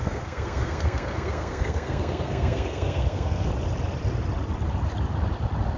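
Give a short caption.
Water trickling and splashing over the rocks of a small landscaped stream, with wind buffeting the microphone.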